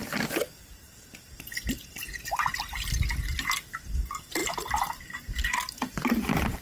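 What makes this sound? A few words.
pouring water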